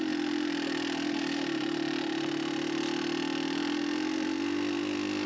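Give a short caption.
Kawasaki KDX200's two-stroke single-cylinder engine running on the move at fairly steady revs, its pitch wavering with the throttle.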